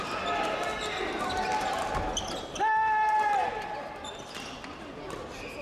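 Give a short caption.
Badminton in a large echoing sports hall: shuttlecocks being hit with rackets, and sneakers squeaking sharply on the wooden court floor several times, with a murmur of voices from the hall.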